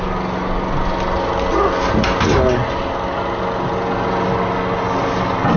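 A brief metal clatter about two seconds in, as a drip pan is set on the Big Green Egg's ceramic plate setter and the cooking grate handled, over a steady hum.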